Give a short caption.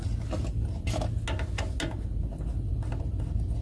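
Quarter-inch nut driver turning hex-head screws out of a fuel selector valve cap, giving a run of small, irregular metal clicks and short scrapes over a steady low hum.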